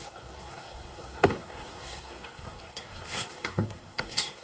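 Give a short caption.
Wooden spatula stirring greens and cooked lentils in a stainless steel pot, with irregular scrapes and knocks against the pot's side over the soft steady bubbling of the simmering mixture.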